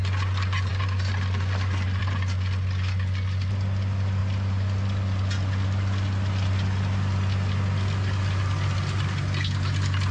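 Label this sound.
tractor engine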